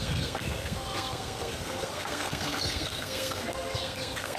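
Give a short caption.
Small birds chirping in quick trains of short, high, falling notes over outdoor ambience with a faint steady high hum.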